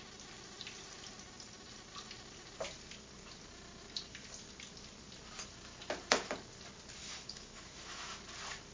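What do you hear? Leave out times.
Breaded chicken cutlets shallow-frying in oil in a pan.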